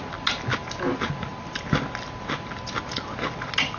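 Close-up chewing of a crisp fried tostada with the mouth closed: soft, quiet crunching, with two sharper crunches about half a second in and near the end.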